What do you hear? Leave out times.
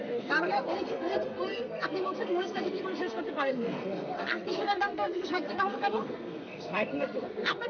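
Several people talking at once in overlapping chatter, with no one voice standing clear.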